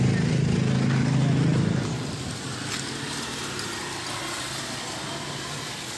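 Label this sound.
vehicle engine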